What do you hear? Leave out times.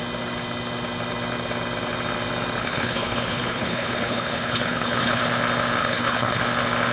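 Skutt Prodigy electric potter's wheel running with a steady hum while wet porcelain is coned up and down under the hands.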